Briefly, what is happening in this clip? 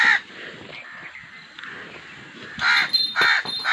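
A crow cawing in four runs of short calls, two to seven caws to a run.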